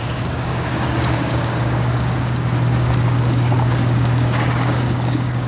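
Steady low engine drone of a military vehicle on the move, growing a little louder around the middle, with scattered clicks and knocks over it.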